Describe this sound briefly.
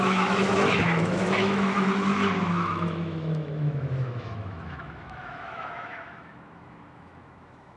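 A drifting car's engine revving up and down in repeated sweeps, with tyres squealing and skidding through the slides.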